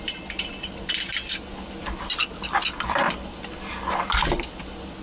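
Handling noise from a circuit board and small parts being moved on a workbench: scattered light clicks and clatter, with two louder bumps about three and four and a half seconds in.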